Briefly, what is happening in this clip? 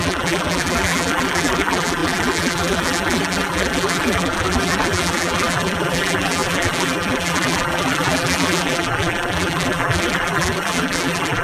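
Steady, loud rushing noise, even throughout, with no separate splashes or footsteps standing out.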